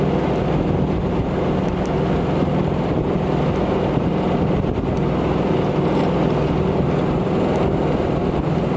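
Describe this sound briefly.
Motor cruiser's engine running steadily at cruising speed, a constant drone, with wind buffeting the microphone.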